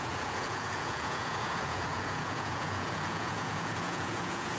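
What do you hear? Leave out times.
JR Hokkaido KiHa 150 diesel railcar pulling out of the platform and passing close by, its diesel engine running under power with steady engine and running-gear noise.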